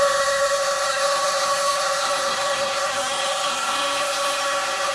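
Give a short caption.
Homemade CNC router cutting foam board: the rotary-tool spindle whines at a steady high pitch while the stepper motors whine in sweeping tones that rise and fall as the axes trace circular cuts.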